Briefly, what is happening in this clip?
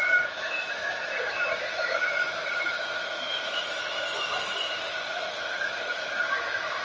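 Handheld embossing heat tool running, drying an inked card: a steady fan whir with a whine that swells and fades several times as it moves over the card.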